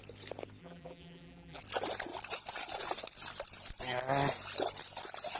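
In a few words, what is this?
fish splashing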